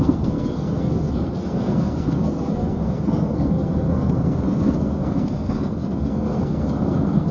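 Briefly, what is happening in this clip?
Steady drone of a coach bus's diesel engine and tyre noise, heard from inside the cabin at speed, with the cabin fittings rattling and clattering throughout.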